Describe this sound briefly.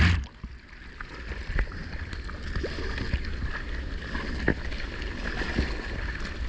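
Surf water churning and splashing right against a camera microphone held at water level as a surfer paddles into and rides a breaking wave.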